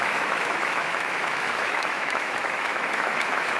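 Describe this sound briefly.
Audience applauding.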